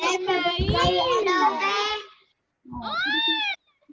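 Children's voices drawn out in long, wavering sung notes over a video call, followed near the end by a shorter note that rises and falls.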